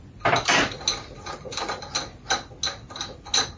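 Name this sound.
metal tools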